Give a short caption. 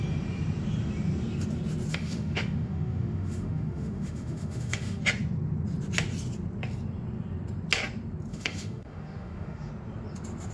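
Kitchen food-prep sounds: sharp, irregular knocks and clicks of utensils, about a dozen of them, over a steady low hum.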